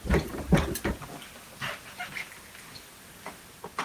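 Footsteps thumping down a flight of stairs in the first second, then a quieter stretch with a few light knocks.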